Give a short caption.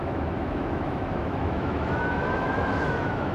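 Strong gusting wind blowing hard across the microphone with a loud, steady rush.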